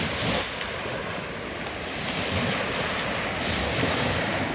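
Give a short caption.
Small sea waves breaking and washing up the sand at the shoreline.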